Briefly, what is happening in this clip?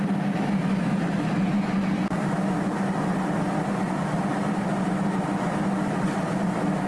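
Airliner cabin noise in flight: a steady rush of engine and airflow noise with a strong low hum.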